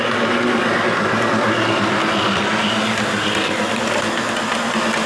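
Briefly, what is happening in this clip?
OO-gauge Realtrack Class 143 Pacer model train running on the track: its small electric motor hums steadily and the wheels click now and then over the rail joints.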